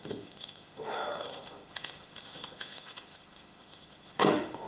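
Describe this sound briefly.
Wire cutters snipping through the steel strands of a cable bike lock: hand-squeezed jaws biting with quiet rustling of the coiled cable.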